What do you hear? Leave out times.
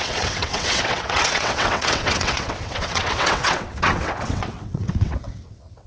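Brown kraft packing paper rustling and crinkling as it is unfolded and pulled back off a wrapped canvas print, full of small sharp crackles.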